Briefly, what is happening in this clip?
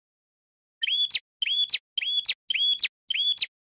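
Prenjak (prinia) calling.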